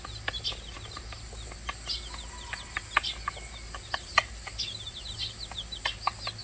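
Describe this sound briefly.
Chicks peeping in quick high chirps, with a hen making soft clucking calls.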